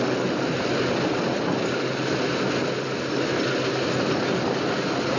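Yanmar AW70V rice combine harvester running steadily, its 4TNV98 water-cooled four-cylinder diesel engine holding a constant drone.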